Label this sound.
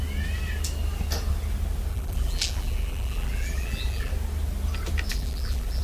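animal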